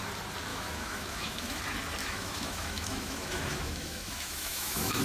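Automatic carpet washing machine running: a steady hiss of water spraying and splashing onto the carpet over a low, even machine hum, growing a little louder about four and a half seconds in.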